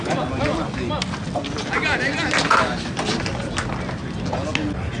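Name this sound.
baseball bat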